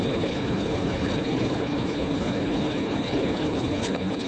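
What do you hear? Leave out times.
Steady turbofan engine and airflow noise inside an airliner cabin on descent for landing, a constant loud rush with a few steady tones in it.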